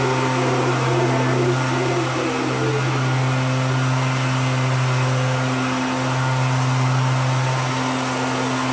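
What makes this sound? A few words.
howler monkey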